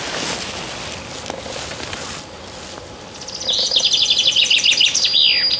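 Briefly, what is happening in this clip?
A songbird singing two rapid, high trilled phrases.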